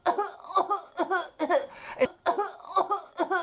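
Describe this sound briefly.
A woman acting out someone choking.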